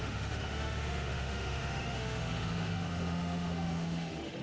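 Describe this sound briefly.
Truck engines held at high revs under load while a stuck, loaded truck is pulled out of mud on a tow rope.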